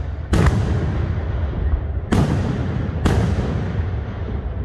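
Aerial firework shells bursting: four sharp booms, the first about half a second in and the last at the very end, each trailing off into a low rumble.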